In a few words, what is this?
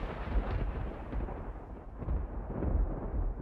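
thunder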